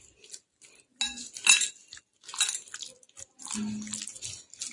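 Marinated chicken pieces being turned by hand in a glass bowl: intermittent soft squelches and light clinks against the glass.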